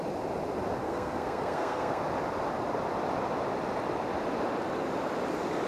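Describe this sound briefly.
Ocean surf breaking and washing up the beach: a steady rushing of foam and water around the shallows.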